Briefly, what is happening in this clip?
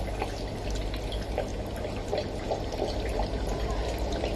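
Aquarium water trickling and bubbling steadily, with many small pops and drips over a constant low hum.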